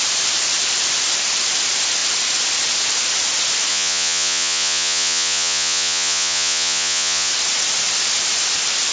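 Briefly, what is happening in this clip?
Blue noise: a steady, unchanging hiss that grows stronger toward the treble, so it sounds bright and thin with almost no bass.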